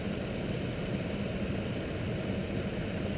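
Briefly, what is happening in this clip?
Piper Archer II's four-cylinder Lycoming engine and propeller, heard inside the cockpit while taxiing.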